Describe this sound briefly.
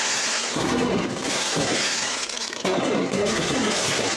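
Aerial fireworks display: a dense, unbroken barrage of bangs from bursting shells, with continuous crackling in between.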